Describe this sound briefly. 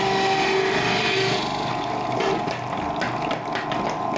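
Electric centrifugal juicer's motor running with a steady whine while it shreds cucumber pushed down its chute.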